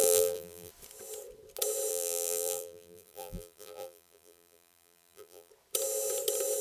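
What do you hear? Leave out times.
Metal lathe running with a steady gear whine during thread-cutting passes, stopping and restarting several times.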